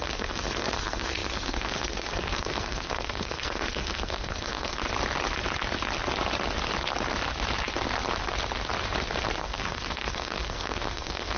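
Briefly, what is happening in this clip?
Rain falling on an umbrella overhead: a steady, dense pattering of many small drop hits.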